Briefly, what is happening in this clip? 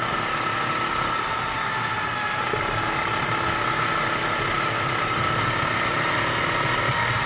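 Sodi kart's 390cc four-stroke engine at racing speed, heard from on board, its pitch dropping and climbing again several times as the throttle comes off and back on through the corners.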